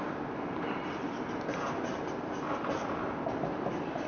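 Marker pen writing numbers on a whiteboard: a few faint, short scratching strokes.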